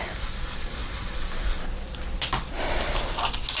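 Foam blending brush rubbing ink onto cardstock, a soft scratchy brushing, followed by a few light clicks and rustles of paper pieces being handled.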